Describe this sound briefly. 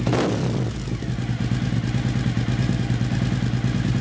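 2003 Suzuki SV1000's V-twin engine running through Lextek aftermarket silencers.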